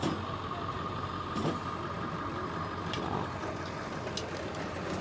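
Steady outdoor background noise with a constant hum and the low sound of vehicles, broken by a few light knocks.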